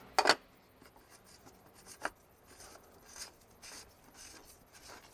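Oil filter housing cap being screwed back down by hand: a couple of sharp clicks near the start and another about two seconds in, then soft, irregular scraping and rubbing.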